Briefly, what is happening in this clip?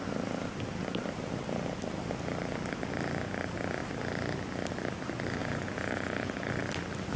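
Kitten purring steadily and continuously, with a few brief knocks.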